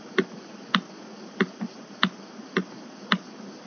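Computer mouse clicking: seven short, sharp clicks at uneven intervals, roughly half a second apart, over faint background hiss.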